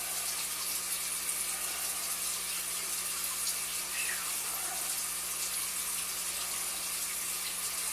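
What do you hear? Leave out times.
Steady running and trickling of aquarium water, an even hiss flecked with tiny ticks, over a constant low hum.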